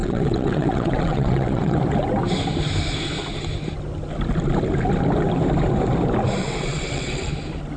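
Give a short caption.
Scuba diver breathing underwater through a regulator.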